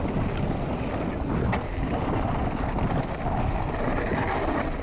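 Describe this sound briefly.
Wind rushing over the microphone and mountain bike tyres rolling fast over a loose dirt and gravel trail, with an occasional knock from bumps.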